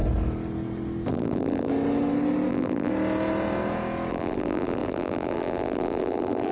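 V8 car engine accelerating hard, heard from inside the car. It upshifts about one and a half seconds in, the pitch climbs steadily through the next gear, and it shifts again near the end.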